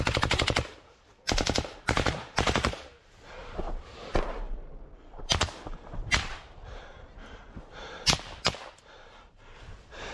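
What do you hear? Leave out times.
Assault rifle fired on automatic from close by, in bursts. There are two short bursts.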